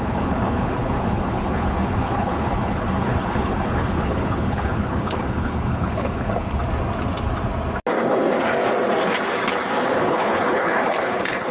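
A steady low rumble, then, after a sudden cut about seven and a half seconds in, skateboard wheels rolling on concrete with several sharp clacks of the board striking the ground.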